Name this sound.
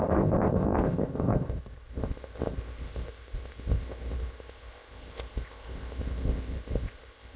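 wind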